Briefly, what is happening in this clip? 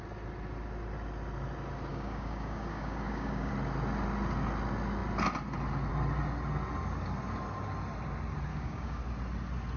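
Road traffic on a slushy, snow-covered city street.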